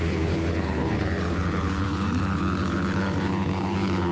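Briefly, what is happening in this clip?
Motorcycle engine running at a steady high pitch.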